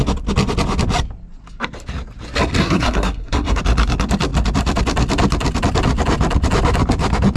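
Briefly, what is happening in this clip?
Saw blade cutting through the caravan's roof panel in rapid strokes, finishing the last side of a rectangular vent cut-out.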